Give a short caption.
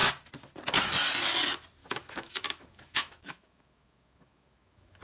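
The lid of a large instant-noodle tray being peeled open, the packaging crackling and crinkling.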